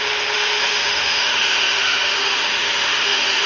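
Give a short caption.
Electric belt sander switching on abruptly and running steadily, used as a stationary sander while oak is shaped against the moving belt; its pitch dips slightly a few times.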